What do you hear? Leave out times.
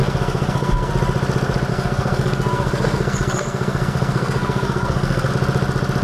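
A small engine running steadily, with a fast, even beat.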